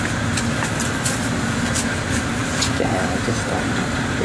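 Steady low background noise, with faint voices about three seconds in and scattered sharp clicks.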